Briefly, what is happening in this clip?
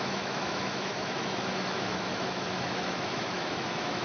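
Pickup truck engine running steadily on woodgas at raised speed, with no carburetor, only a plastic cover on the intake. It is a loud, even rush of noise with a faint steady hum underneath.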